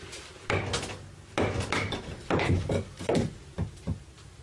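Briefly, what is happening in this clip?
Fixed-blade knife splitting dry dead-standing pine into kindling: about a dozen sharp wooden knocks and cracks at an uneven pace.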